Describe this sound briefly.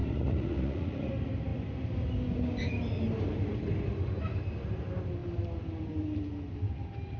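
A JR Central 211 series electric train, eight cars long, arriving and braking to a stop. It rolls in louder and louder.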